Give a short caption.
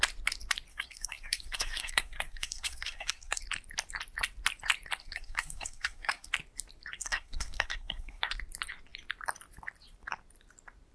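A cat chewing and licking wet cat food and raw egg yolk, close to the microphone.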